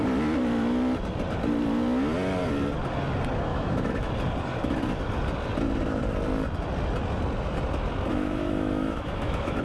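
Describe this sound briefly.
KTM 300 two-stroke dirt bike engine being ridden hard, revving up and down over and over, its pitch rising and falling with the throttle.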